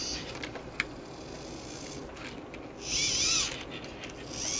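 Plastic and rubber parts of an RC servo and its mount squeaking as they are worked by hand, with the servo wire being pulled through: a light click about a second in, then two short squeaky rubs with a wavering pitch, the first about three seconds in, the second near the end.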